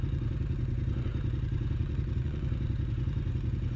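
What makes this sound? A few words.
motorcycle engine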